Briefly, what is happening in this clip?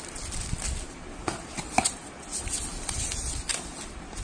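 Unboxing handling noise: a plastic bag crinkling and a cardboard box and paper leaflet rustling, with scattered light clicks and taps.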